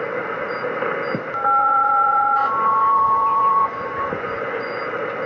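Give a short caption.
Kenwood TS-450S HF transceiver in upper sideband hissing with open-channel band noise.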